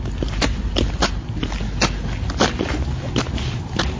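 Irregular footsteps and light knocks on a hard floor, over a steady low hum of room noise and faint voices.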